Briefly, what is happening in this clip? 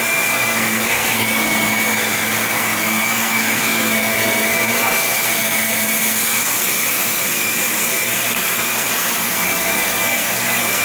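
Shark upright vacuum cleaner running on carpet: a steady motor whine with a constant high tone over the airflow, as the floor head is pushed back and forth.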